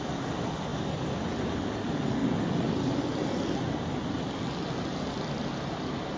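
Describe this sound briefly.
Jet engine rumble from an Airbus A330 MRTT tanker and its escorting Dassault Rafale fighters flying low overhead.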